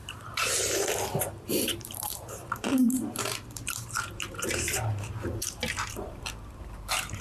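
Close-up crackling, snapping and wet squelching as cooked prawn shells are pulled apart and peeled by hand, with some biting and chewing.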